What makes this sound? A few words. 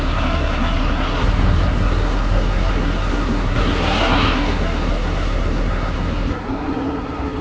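car engine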